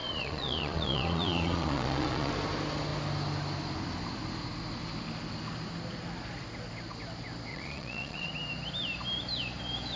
Cicada sounds, Bird calls, Crowing sounds, Frog chirping
Zoom H2n MS+XY
26 August 2015, 08:15